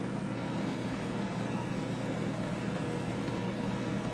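Steady low hum and hiss of background room noise, with no distinct events.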